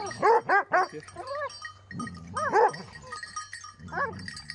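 Hunting hounds yelping in short, rising-and-falling cries, several bursts of them, as they pull at a freshly shot wild boar.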